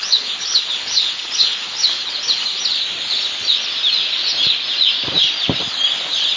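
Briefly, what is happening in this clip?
Hundreds of young chicks peeping together in a brooder.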